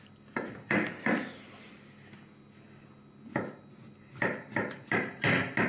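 Chef's knife chopping mushrooms on a wooden cutting board: three knocks of the blade on the board, a pause of about two seconds, then six more in quicker succession near the end.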